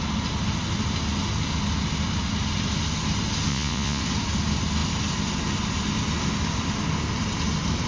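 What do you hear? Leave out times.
New Holland CR combine running steadily while harvesting soybeans.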